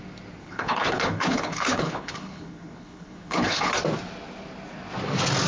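Clatter of a telephone booth's handset being hung up and the booth's door being opened: a cluster of clicks and knocks, two sharp knocks a little later, then a short swell of rustling noise near the end.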